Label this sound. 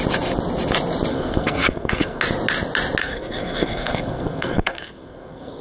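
squeegee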